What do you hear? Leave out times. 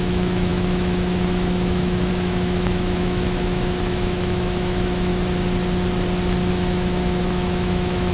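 Steady hiss with a low, even hum from a blank stretch of videotape that carries no program sound.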